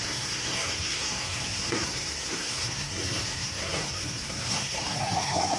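Pointed gourd, potato and tomato pieces sizzling faintly in hot oil in a non-stick kadai as a spatula stirs them, with a couple of soft taps of the spatula against the pan.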